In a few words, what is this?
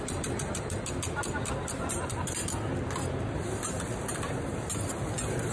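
spatula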